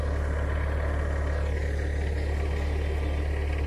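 Bobcat skid steer's engine idling with a steady low drone that does not change.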